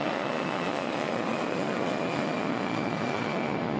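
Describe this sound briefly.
The four PS-90A turbofan engines of an Ilyushin Il-76TD-90VD freighter running at taxi power: a steady, loud jet roar with a high turbine whine that slowly falls in pitch.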